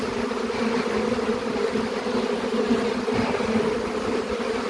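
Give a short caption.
A swarm of honeybees in flight: a dense, steady buzzing hum of many wings, unbroken throughout.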